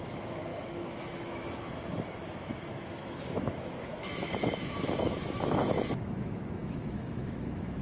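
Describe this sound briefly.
Train running across a steel railway bridge: a steady rumble with a high whine.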